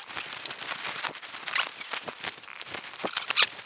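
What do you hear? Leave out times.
Close handling noise from sewing up a whole pig's belly with twine and a trussing needle: gloved hands and twine rubbing and squeaking against the pig skin in short scratchy strokes.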